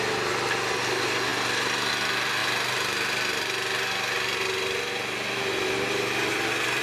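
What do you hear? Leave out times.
Engine of a 1995 Dixon 3304 zero-turn riding mower running steadily at constant speed as the mower is driven around on its rebuilt friction-drive transaxle. Its level rises and falls a little as it moves.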